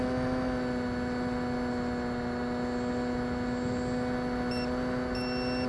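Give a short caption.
Comet FPV flying wing's motor and propeller, heard through the onboard camera, running as a steady pitched hum.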